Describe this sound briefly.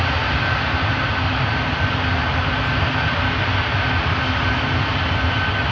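Antonov An-124's four turbofan engines running as the jet rolls along the runway after landing: a steady noise with a high whine held throughout.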